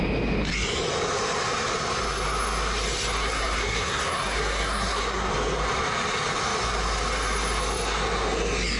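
Sandblasting nozzle blasting abrasive onto a stone sill: a steady, loud hiss of compressed air and grit that turns harsher and brighter about half a second in. The blaster judges the abrasive feed to be running way too high, which he puts down to water getting into the blast pot because no air cooler is fitted.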